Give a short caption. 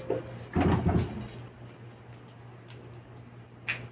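Handling of drafting tools on a table.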